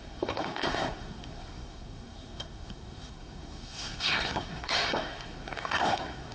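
Paper rustling as drawing sheets and sketchbook pages are handled and turned: a few brief swishes, with a sharp click about four and a half seconds in.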